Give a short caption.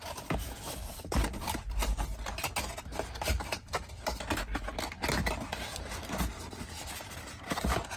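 A cardboard perfume box being handled and opened by hand: scraping and rustling of the card with many small clicks and knocks as it is turned over and the bottle is taken out.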